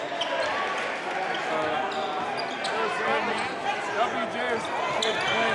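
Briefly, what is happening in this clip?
Live basketball game in a gym: a basketball bouncing on the hardwood floor, with a steady hum of crowd chatter and players' voices echoing in the hall.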